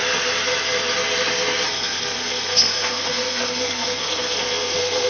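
Battery-powered DC motor of a B9 robot arm's in-and-out drive running steadily as it pushes the claw carriage outward: an even whir with a constant hum tone, and one short tick about three seconds in.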